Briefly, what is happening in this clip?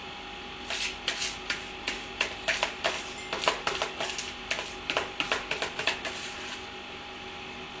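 Spoon scraping and tapping against the inside of a plastic mixing bowl, clearing out leftover homemade ice cream mixture, in runs of rapid clicks with pauses between. A steady electrical hum runs underneath.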